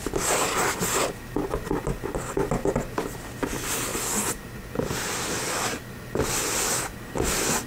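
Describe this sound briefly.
Fingertips and fingernails tapping, tracing and scratching on a cardboard box: quiet, irregular soft taps mixed with short scratchy strokes.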